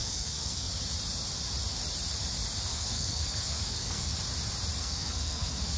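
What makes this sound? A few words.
insects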